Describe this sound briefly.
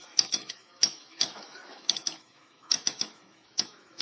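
Two metal-wheeled Beyblade spinning tops, Lightning L-Drago 100HF and Rock Aries ED145B, clashing in a plastic stadium: sharp clacks at irregular intervals.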